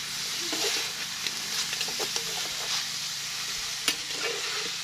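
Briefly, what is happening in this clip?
Green beans and pork stir-frying in a metal wok: a steady sizzle.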